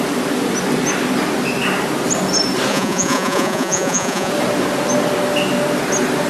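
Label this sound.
goldfinch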